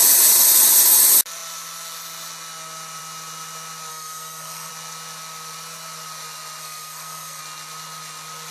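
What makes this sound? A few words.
rotary drill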